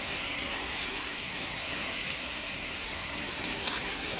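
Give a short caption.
Steady hiss of workshop noise.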